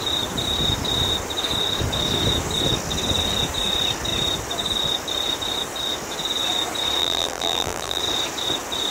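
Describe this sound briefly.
An insect trilling: one high, steady tone chopped into rapid pulses.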